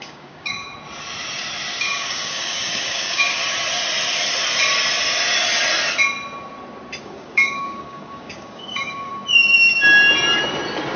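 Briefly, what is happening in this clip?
Metra bilevel commuter train passing close by.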